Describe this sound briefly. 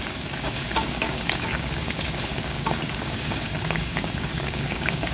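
Battered banana slices deep-frying, fully covered in hot oil over a high flame: a steady bubbling sizzle with scattered small crackles and pops.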